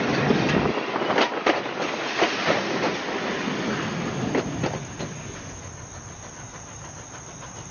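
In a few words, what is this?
train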